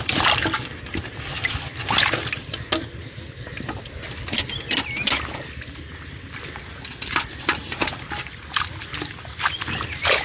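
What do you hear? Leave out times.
Live fish thrashing in shallow water in a metal bucket: irregular wet slaps and sloshes.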